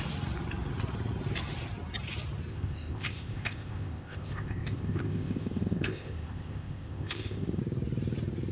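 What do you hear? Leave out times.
A motorcycle engine running steadily close by, with scattered sharp clicks and crackles over it.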